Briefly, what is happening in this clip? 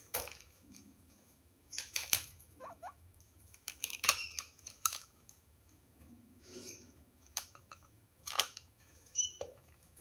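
Kakariki parakeets pecking grated carrot from a plastic dish.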